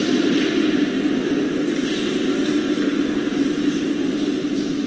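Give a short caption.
Steady, loud droning hall noise of an indoor ice rink, with a faint hiss above it and no distinct events.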